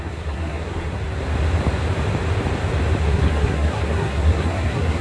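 Steady rush of airflow and engine noise inside an Airbus airliner's cockpit in flight, a deep rumble with a faint steady hum, growing slightly louder.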